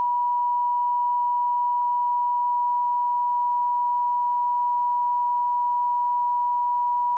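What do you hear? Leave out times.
Steady 1 kHz line-up tone: the reference test tone laid down with colour bars at the head of a videotape. It is one unwavering pitch that switches on and off abruptly.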